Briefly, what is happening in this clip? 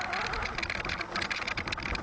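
Electric dirt bike ridden over a rough, rocky trail: continuous tyre and drivetrain noise with steady rattling from the bike's body and fender.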